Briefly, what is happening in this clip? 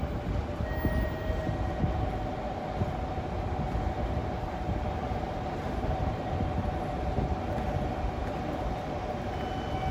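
Railway station platform ambience: a steady low rumble with a constant hum, typical of train and station machinery noise.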